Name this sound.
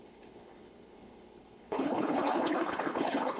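spoon stirring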